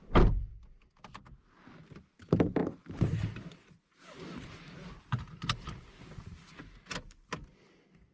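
The driver's door of a 2014 Opel Astra J GTC is pulled shut with a heavy thump about half a second in. Knocks and rustling follow, then several sharp clicks as the seatbelt is drawn across and buckled in the cabin before the engine is started.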